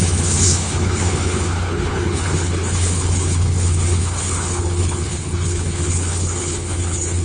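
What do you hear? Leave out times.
Diesel multiple-unit passenger train pulling out and moving away, its engines giving a steady low drone that slowly fades.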